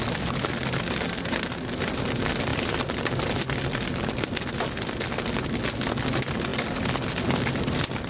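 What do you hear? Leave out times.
Heavy rain and hail pelting the car's roof and windshield in a dense, steady patter of countless small hits, heard from inside the car. The car's engine hums low and steady underneath.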